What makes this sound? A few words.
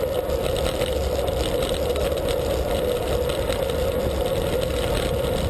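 wind noise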